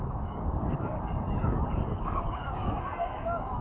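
Wind buffeting the microphone with a steady low rumble. Short, faint, distant calls with sliding pitch are scattered over it.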